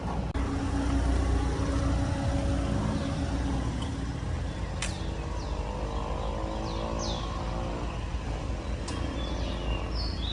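Outdoor ambience: a low rumble with a vehicle's engine hum that rises and fades through the middle, a few short falling bird chirps, and a couple of sharp clicks.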